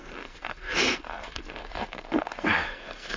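Footsteps through heather on a wet, boggy path, with a few rustling swishes of the plants brushing against boots and clothing; the loudest swish comes about half a second in.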